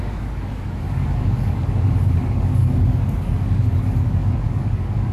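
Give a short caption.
Car cabin noise while driving.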